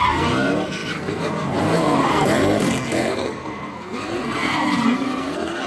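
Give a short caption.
Cars doing donuts: engines revving up and down over and over, with tyres skidding and screeching as the cars spin.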